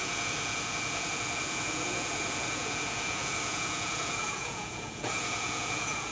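Steady drone of a large passenger ship's engines and machinery, with a rushing noise over it and a few unchanging tones.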